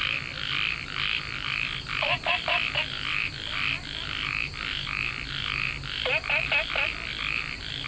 Taomi Ln., Puli Township - Night hamlet
Frogs chirping, Night hamlet, Insects called
Puli Township, 桃米巷9-3號, 10 August